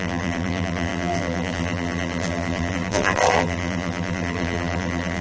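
Steady low engine-like rumble in the background, with one sharp clack about three seconds in, the loudest sound.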